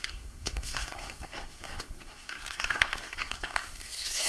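Sports-drink sachet crinkling in the hands and being torn open, a dense patch of crackling and tearing from about three seconds in and again near the end.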